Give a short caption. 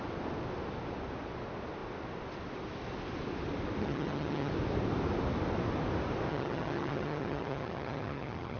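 Ocean surf breaking and washing up a beach: a steady rushing noise that swells and ebbs with the waves.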